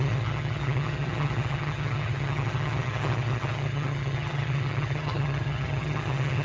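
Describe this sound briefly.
Motorcycle engine running loudly at low speed, its low hum stepping up and down in pitch a few times as the throttle changes.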